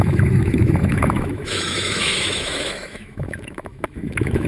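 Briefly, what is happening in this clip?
Diver breathing underwater through a regulator: a hissing inhalation alternates with a gurgling rush of exhaled bubbles, about four breath cycles.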